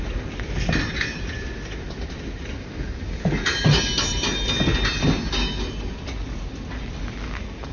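Loaded freight wagons rolling slowly past, their wheels knocking over rail joints over a steady rumble. A high-pitched squeal of steel wheels on the rails joins in for a couple of seconds in the middle.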